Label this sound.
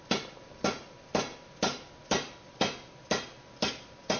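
hammer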